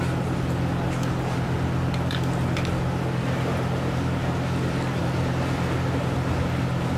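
Steady low mechanical hum made of several fixed low tones, with a few faint clicks about two to two and a half seconds in.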